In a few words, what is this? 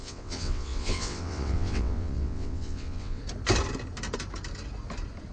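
knocks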